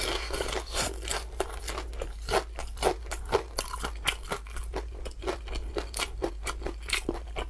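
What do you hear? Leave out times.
Close-up crunching and chewing of a crispy breaded fried chicken cutlet, with many sharp, irregular crunches as the crumb coating is bitten and chewed.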